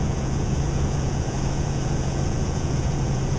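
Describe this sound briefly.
Helicopter heard from inside the cabin in steady cruise: rotor and engine make a loud, unchanging drone with a strong low hum.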